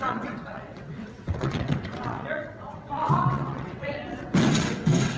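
A person calling out short words in a large covered hall, broken by sudden loud thuds about a second in and twice near the end.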